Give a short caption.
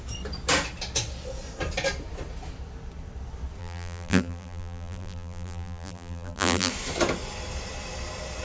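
Clicks and knocks of switches, levers and fittings being worked in an ICM electric train's driver's cab, over a steady low hum.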